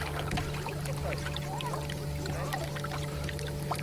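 Steady low hum of a small electric kayak trolling motor running, with a few faint ticks scattered over it.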